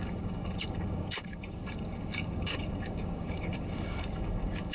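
Eating sounds: a seafood-boil shrimp being peeled by hand and chewed, a scatter of short, sharp clicks and crackles, the sharpest about one and a half seconds in. A steady low hum runs underneath.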